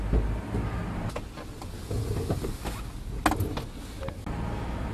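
Handling noises in a car: scattered clicks and knocks over a low rumble, with a heavy thump about five seconds in.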